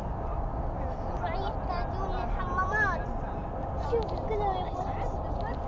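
Steady road and engine rumble of a vehicle travelling at highway speed, heard from inside the cabin, with voices talking in the background.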